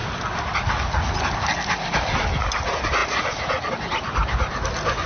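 A dog panting, in a run of short quick breaths, with a couple of low thumps about four seconds in.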